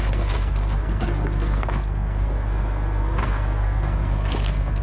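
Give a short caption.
Rubbish being rummaged through in a dumpster: boxes and junk handled and shifted, with scattered knocks and bursts of rustling over a steady low hum.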